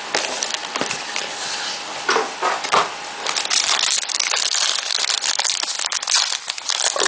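Foil wrapper of a Pokémon EX Dragon booster pack crinkling and tearing as it is opened by hand. A few light clicks come first, then dense crinkling that stops suddenly near the end.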